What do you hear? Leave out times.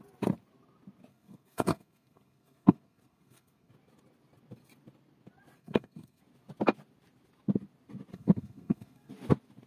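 Wooden boards and blocks being set down and shifted on a wooden workbench.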